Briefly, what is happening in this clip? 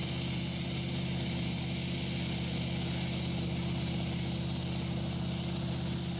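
Race jet boat engine running loud and steady.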